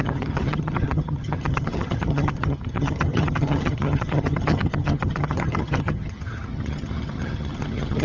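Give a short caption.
Mountain bike descending a dirt and rocky trail: wind rushing over the camera microphone with tyre noise and frequent clattering knocks as the bike rattles over rocks and roots.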